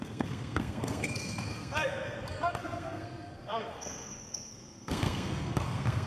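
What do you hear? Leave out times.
A basketball being dribbled during a game on a hard indoor gym floor: a run of irregular bounces that echo in the large hall.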